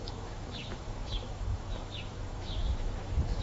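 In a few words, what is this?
bird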